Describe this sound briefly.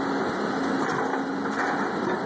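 Hyundai 210 excavator's diesel engine running steadily as the machine digs and swings, its level rising and dipping a little with the hydraulic work. A few sharp knocks from the working bucket are heard.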